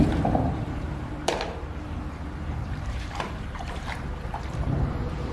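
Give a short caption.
Shallow river water sloshing and splashing as someone wades and gropes with their hands among the stones, over the steady running of the stream.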